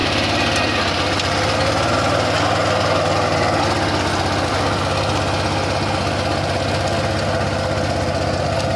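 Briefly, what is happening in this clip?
Swaraj Code mini tractor's single-cylinder diesel engine running at a steady speed while its rear rotary tiller works the soil, with a constant even drone and no change in pitch.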